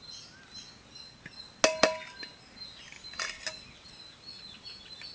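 Stainless steel bowls and spoon clinking: two sharp metallic clinks with a brief ring about two seconds in, then a few lighter clicks a little later, as spice powder is tipped onto the chicken and the bowl set down. Insects chirr steadily and birds chirp behind.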